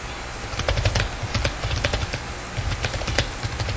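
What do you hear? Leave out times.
Typing on a computer keyboard.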